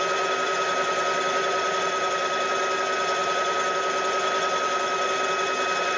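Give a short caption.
Small metalworking lathe running steadily, turning a wooden lamp plinth, with an even, constant whine from its motor and gearing.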